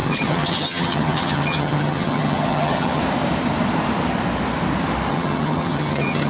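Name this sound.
vending machine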